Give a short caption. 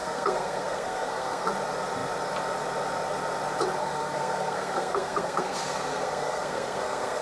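A few light, scattered metal clicks and taps as a dial test indicator on its holder is moved into position over a machined workpiece, against a steady workshop hum.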